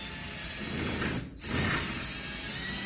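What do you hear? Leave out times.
Cordless drill driving screws into a pine frame: long runs of a steady motor whine that speeds up and slows down, with several short bursts between them.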